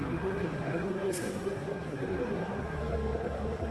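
MTR K-train electric multiple unit running, its traction motors giving a whine that rises steadily in pitch as the train picks up speed, over the rumble of the running gear. A short hiss comes about a second in.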